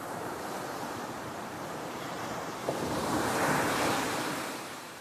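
Ocean surf: a shore-break wave dumping onto a sandy beach. The rush of water builds, crashes loudest about two and a half to three and a half seconds in with a sharp slap as it breaks, then washes out and fades away.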